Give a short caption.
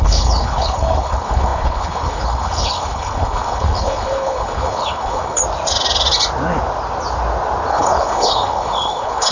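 Birds chirping and calling in short, scattered notes over a low wind rumble on the microphone.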